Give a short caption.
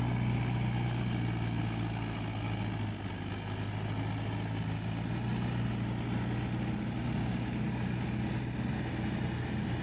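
Diesel tractor engine running steadily under load as it drives a rear rotary tiller through wet paddy mud.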